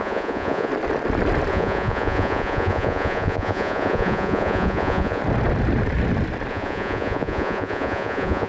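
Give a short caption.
Wind buffeting the action-camera microphone in uneven gusts, over the steady crunch and hiss of 5-inch fat-bike tyres rolling through packed snow.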